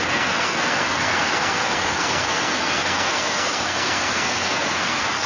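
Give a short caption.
Steady wash of outdoor background noise.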